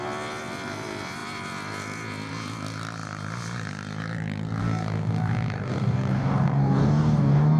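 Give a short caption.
Several motorcycle engines racing on a beach sand track, revving up and down as the bikes accelerate and pass.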